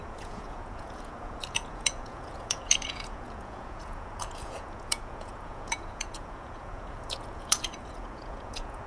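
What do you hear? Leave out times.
A person chewing food, with scattered light clicks of a spoon and chopsticks against a bowl.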